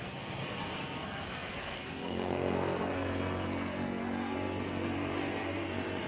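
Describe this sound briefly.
Urban street traffic, with motorcycles and cars passing.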